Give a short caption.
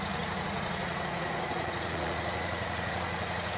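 Harley-Davidson Heritage Classic's Milwaukee-Eight 114 V-twin idling steadily through Cobra aftermarket pipes, just after being started.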